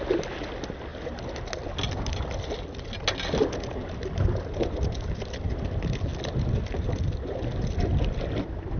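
Sea water splashing and trickling among shore rocks, with a low rumble and scattered irregular clicks and knocks.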